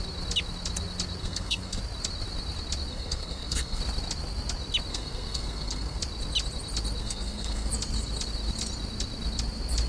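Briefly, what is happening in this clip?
A bird's short, sharp call notes, each sliding quickly downward, about six of them at irregular intervals, over a steady high-pitched insect trill and a low rumble.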